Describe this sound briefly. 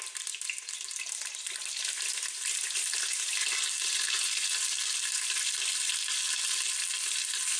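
Whole long green peppers frying in hot oil and butter ghee.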